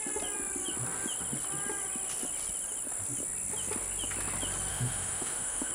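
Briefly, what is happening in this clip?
Tropical forest insects.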